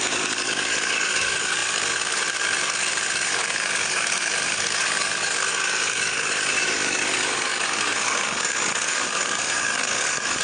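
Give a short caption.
49cc two-stroke mini motocross bike engine running steadily.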